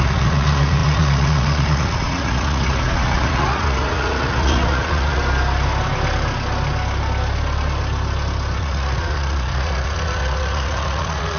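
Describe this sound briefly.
Case IH Farmall 55A tractor's diesel engine running as it drives with a loaded front-end loader, its pitch rising and falling with the throttle.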